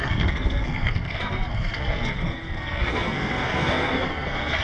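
Steady sloshing and splashing of shallow water around a person wading, over a constant low rumble.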